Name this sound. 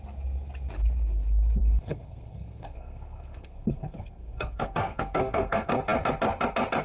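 power saw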